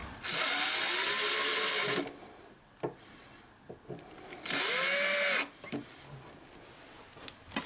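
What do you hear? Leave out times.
Cordless drill driving small wood screws to fasten guitar tuners to a headstock.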